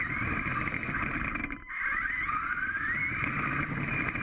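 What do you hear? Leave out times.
Small robot's electric drive motors whining as it drives across a hard floor, the pitch rising and falling with its speed, over a rough rumble from the drive.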